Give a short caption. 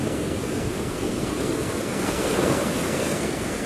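Surf washing onto the shore, swelling and easing in several surges, with wind buffeting the microphone.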